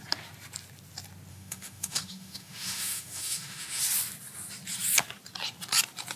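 Magic: The Gathering trading cards being handled and laid down by hand: scattered sharp clicks, and a stretch of soft rustling about three seconds in.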